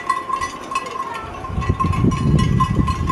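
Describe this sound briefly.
A sheep bell on a ewe's collar clinking over and over as she trots through the pasture with her lambs.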